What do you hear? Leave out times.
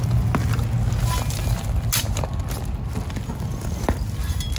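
Hand garden work in a rock-mulched bed: rustling and handling, with a few sharp clicks and knocks of stones and soil over a low rumble of wind on the microphone.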